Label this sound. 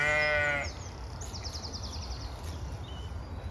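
sheep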